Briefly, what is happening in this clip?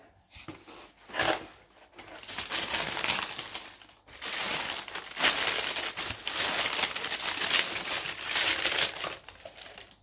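Tissue paper rustling and crinkling as a pair of new shoes is unwrapped in a cardboard shoebox.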